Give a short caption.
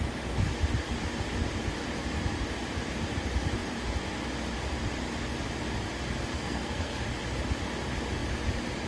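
Steady background hum and hiss.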